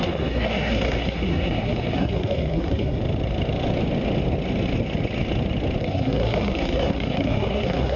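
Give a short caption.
Racing kart's engine running continuously at speed, heard loud and close from an onboard camera mounted on the kart, mixed with wind and road noise.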